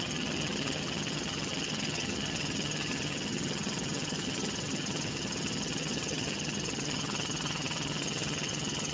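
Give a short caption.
Steady aircraft engine drone heard from inside the cabin.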